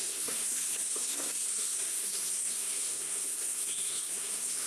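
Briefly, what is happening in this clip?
Masala-coated mackerel sizzling as it shallow-fries in oil in a pan: a steady hiss.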